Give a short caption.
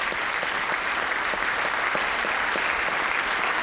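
Audience applauding.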